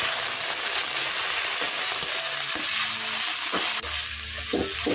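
Sliced onions with ginger and green chilli paste sizzling in hot oil in a wok, stirred with a metal spatula that scrapes and knocks against the pan a few times in the second half.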